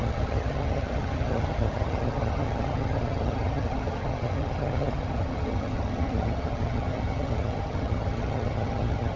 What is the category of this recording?
Sound effects > Vehicles